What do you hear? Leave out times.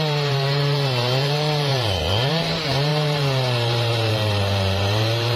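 Large two-stroke Stihl chainsaw running at full throttle while cutting into the base of a thick hardwood trunk. The engine pitch sags and recovers several times as the chain bites into the wood.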